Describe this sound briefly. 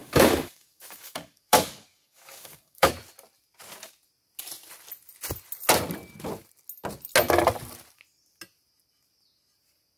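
Bamboo poles knocking and clattering as a bundle is set down.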